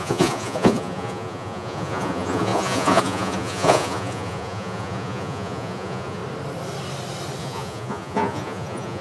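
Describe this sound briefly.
Caterpillar 320E hydraulic excavator working broken concrete rubble: the diesel engine runs under the loud scraping and crunching of the steel bucket dragging through concrete slabs and debris, with scattered knocks.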